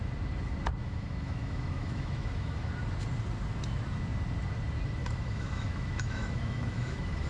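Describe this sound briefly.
Busy street-market ambience: a steady rumble of traffic, with scattered sharp clinks and knocks throughout and a thin steady high tone for most of the stretch.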